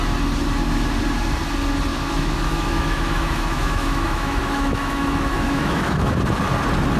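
Machinery of the large car ferry Lavender running at its berth: a steady low drone with a constant hum, the rumble swelling briefly about six seconds in.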